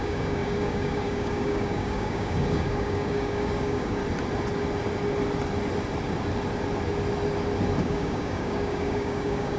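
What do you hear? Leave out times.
Train running along the track.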